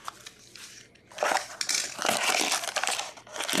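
Plastic shrink wrap on a trading-card box being crinkled and torn off, a dense crackling from about one and a half seconds in, after a few light taps.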